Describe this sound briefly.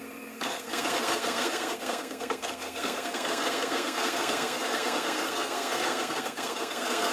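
Saeco M50 electric coffee grinder running and grinding beans into its dosing cup, in two runs.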